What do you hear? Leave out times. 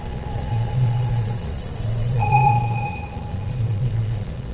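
Passenger elevator car travelling up.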